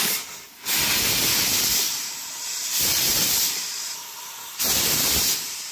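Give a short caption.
Donkin steam steering engine hissing as steam escapes.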